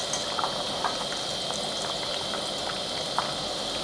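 Crumbed whiting pieces deep-frying in a pot of hot oil: a steady sizzle with small crackles popping through it a few times a second, the fish just about cooked.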